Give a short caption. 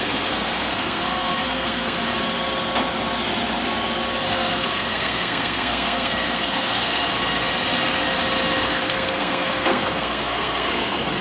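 Roomba robot vacuum running over carpet: a steady whir of its motor and brushes with a faint whine, and a few light knocks.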